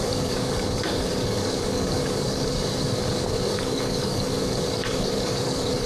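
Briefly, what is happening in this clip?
A wok of cassava-leaf soup simmering, a steady bubbling hiss, as it is ladled into a bowl.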